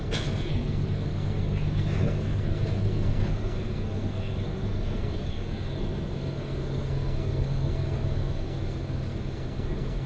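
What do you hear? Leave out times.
Bus engine running and tyre and road noise, heard from inside the moving bus as a steady low hum.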